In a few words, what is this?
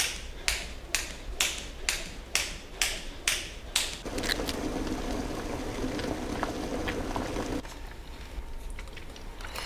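jump rope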